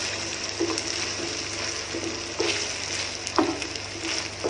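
Minced meat and potato cubes sizzling in a wok while a wooden spoon stirs them, scraping and knocking against the pan about six times.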